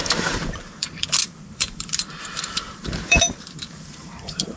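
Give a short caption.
Metal hand tools clinking and clicking.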